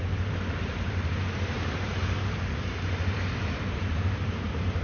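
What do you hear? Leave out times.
JMSDF training support ship Kurobe under way, its engines giving a steady low hum, with an even hiss of wind and water over it.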